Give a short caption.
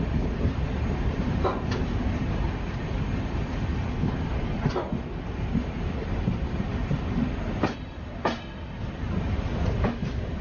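Moving passenger train heard from an open window or door of its own coach: a steady rumble of wheels on the rails, broken by irregular clicks and clacks as the wheels pass rail joints.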